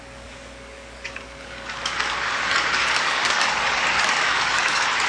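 O gauge model freight train running along the layout track: a steady rattling rush of wheels and motor with small clicks. It swells up about two seconds in as the cars come past and then holds steady.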